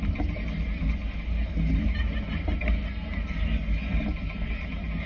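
Moderate wind buffeting a GoPro's microphone, a low, uneven rumble with no clear tone.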